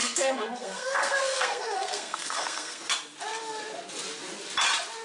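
Plates and metal basins clinking and clattering, with several sharp knocks, as food is dished out onto plates, while people talk.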